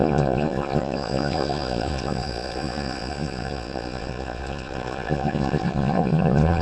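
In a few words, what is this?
scuba bubbles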